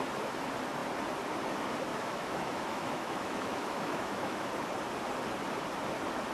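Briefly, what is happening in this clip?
Clear, shallow mountain stream running over and around rocks: a steady, even rush of flowing water.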